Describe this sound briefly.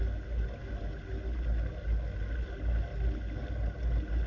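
Water rushing and splashing along the hull of a Catalina 22 sailboat under way, with a steady hum.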